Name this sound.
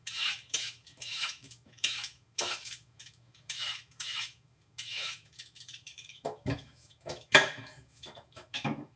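vegetable peeler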